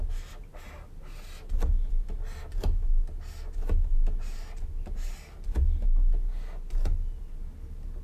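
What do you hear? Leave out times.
Pen stylus working on a Huion pen tablet: irregular taps and short scratchy strokes, mixed with dull low thumps.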